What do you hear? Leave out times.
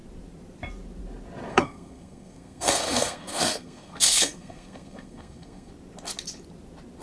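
A person slurping chilled ramen noodles: a sharp click of the ladle against the bowl.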